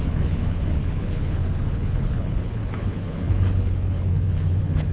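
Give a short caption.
A steady low engine hum, like a vehicle idling, with faint voices in the background.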